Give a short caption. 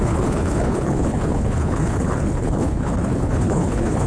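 Loud, steady rush of wind buffeting the onboard camera's microphone on a Multiplex Cularis model aircraft in flight.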